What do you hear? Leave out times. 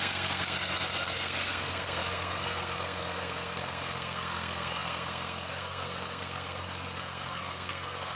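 Tractor engine running steadily as it pulls a plough through the field. It is loud as it passes close.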